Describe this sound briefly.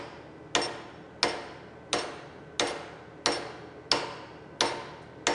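Hammer striking a high-carbon steel file welded to mild steel and clamped in a bench vise, in about fourteen evenly paced blows, each ringing briefly. This is a hammer test, trying to beat the file off to prove the weld.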